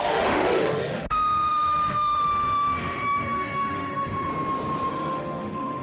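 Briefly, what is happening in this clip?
Jet aircraft noise.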